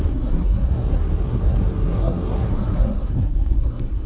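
Toyota 1UZ V8 engine in a Nissan 240SX, heard from inside the cabin, running with a heavy low rumble. Its revs climb and drop again around the middle.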